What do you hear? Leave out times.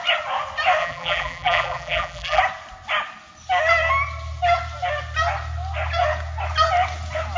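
A pack of beagles yipping and baying without pause while running a rabbit, many dogs' voices overlapping.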